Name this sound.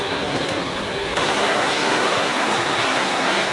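stream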